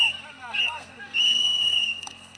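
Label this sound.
whistle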